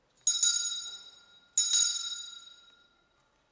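Altar bells rung twice at the elevation of the chalice, the signal for the consecration: two bright metallic shakes, each with a quick double strike, ringing on and fading out.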